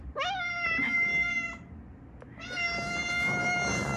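A cat giving two long, drawn-out meows, each about a second and a half. The first opens with a quick rise in pitch and then holds steady.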